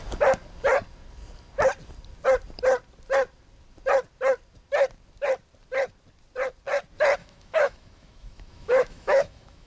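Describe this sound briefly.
Black-and-tan scent hound barking.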